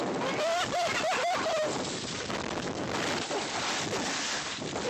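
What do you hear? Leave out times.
Loud rushing of wind on the phone's microphone mixed with the scrape of riding fast over snow on a ski slope.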